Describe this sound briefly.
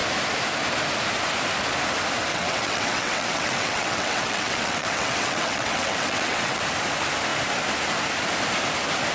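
Steady rushing of a swollen, muddy river pouring through rapids over rocks after a storm.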